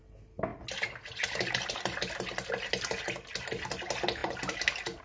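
Milk pouring from a large plastic milk bottle into a big pot already full of milk and mashed rice, splashing and glugging. It starts just under a second in and stops near the end.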